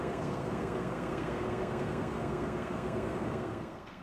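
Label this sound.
train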